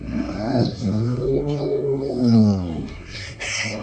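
Basset hound howling: a couple of short wavering calls, then one long howl that rises and falls in pitch and ends about three seconds in. A mournful howl that the owner takes for sadness at missing his bulldog companion and the grandchildren.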